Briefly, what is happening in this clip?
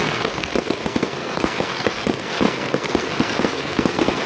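Professional fireworks display: a continuous barrage of shell bursts, with sharp bangs and a dense rapid crackle of many small reports throughout.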